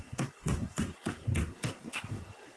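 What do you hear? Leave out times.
Carving chisel being struck with a mallet to cut into wood.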